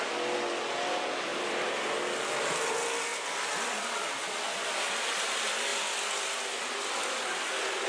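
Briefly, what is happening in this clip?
A pack of hobby-class dirt track race cars running laps around a dirt oval, several engines sounding at once, each rising and falling in pitch as the cars go through the turns and down the straights. The level stays loud.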